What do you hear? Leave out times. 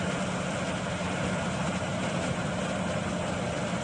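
Diesel engines of large John Deere farm tractors and a combine harvester running steadily at a corn harvest. The engine note shifts abruptly a few times.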